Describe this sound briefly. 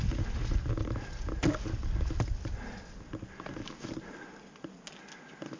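Mountain bike riding over a dirt singletrack: tyres rolling on the trail and the bike rattling over roots and bumps.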